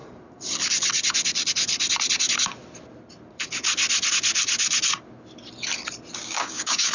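Small piece of sandpaper rubbed by hand along a wooden straight-razor scale, in three bursts of quick short strokes, several a second, with brief pauses between, lightly taking grime off the wood.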